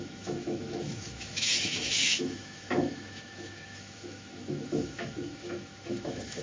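Soft knocks and rubs of a round brush and hands working on paper at a tabletop, with two short hissing swishes, one about one and a half seconds in and one near the end.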